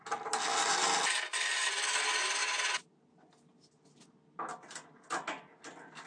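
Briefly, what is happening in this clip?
Metal scraping, rubbing and clunking as a rusty round workpiece is handled and clamped into a metal lathe's chuck.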